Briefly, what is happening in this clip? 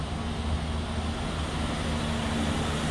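A diesel multiple unit passing along the platform, its underfloor diesel engines running with a steady low throb over wheel and rail noise.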